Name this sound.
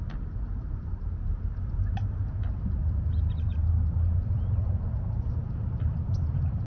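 wind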